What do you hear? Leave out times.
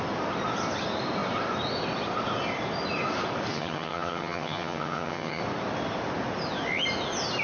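Birds calling.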